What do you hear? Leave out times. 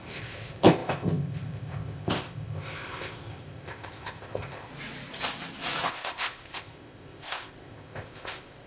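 Electric drill run in short bursts, driving screws into the joints of a flat-pack drawer.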